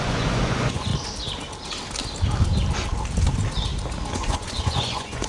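Wind rushing over the bike-mounted camera's microphone, which gives way about a second in to irregular clicks and knocks from the bicycle rolling slowly along, with birds chirping.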